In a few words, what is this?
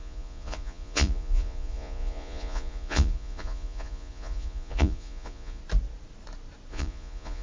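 trading cards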